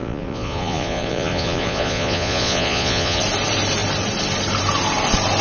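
Rice-and-urad-dal batter sizzling as it is spooned into hot oil in the wells of a paniyaram pan. The sizzle starts about half a second in and grows louder as more batter goes in.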